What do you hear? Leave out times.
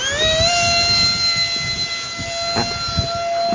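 Radio-controlled He 162 jet model flying past, its engine giving a steady high whine.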